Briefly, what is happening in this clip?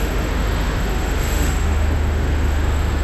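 Steady city street traffic rumble.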